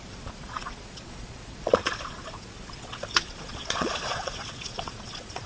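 Water splashing and sloshing in irregular bursts, the loudest about one and a half seconds in and again about three seconds in: a small bream thrashing at the surface as it is drawn in and landed.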